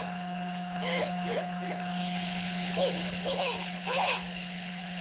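A small child's high-pitched squeals and giggles, several short ones with sliding pitch, over a steady hum with a thin continuous tone.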